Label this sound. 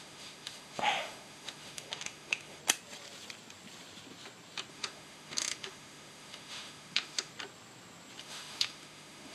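timing chain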